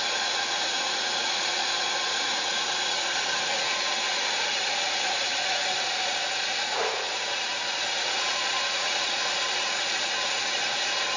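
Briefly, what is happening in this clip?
Multi-spindle CNC router running, its high-speed spindles whining over a steady hiss of cutting as they drill and mill a dark sheet. The whine's pitch drops and comes back up several times, and there is one short knock.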